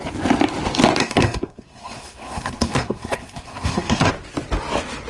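Cardboard shipping box being opened by hand: the slit packing tape tearing and the flaps being pulled apart, with a series of sharp cardboard snaps and scrapes and rustling in between. The loudest snap comes about four seconds in.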